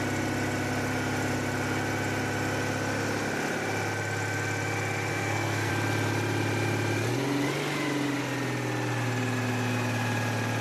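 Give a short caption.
Citroën 2CV air-cooled flat-twin engine with a worn starter: a few short cranking bursts.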